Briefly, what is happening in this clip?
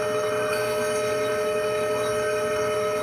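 Two RF ablation probes firing plasma in saline, with two steady held tones from the generators and a fizzing hiss from the probe tips.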